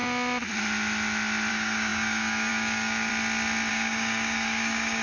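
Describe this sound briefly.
Formula 3 race car's engine at high revs heard onboard over wind rush.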